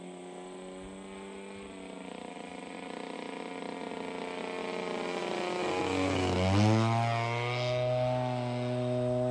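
Hangar 9 Timber 110 radio-controlled plane making a low pass: the steady drone of its motor and propeller grows louder, then drops sharply in pitch as it goes by about six and a half seconds in, and carries on at the lower pitch.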